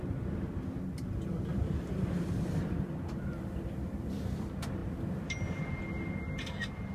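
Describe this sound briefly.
Steady low rumble inside a moving cable car gondola, the cabin and air noise of the ride.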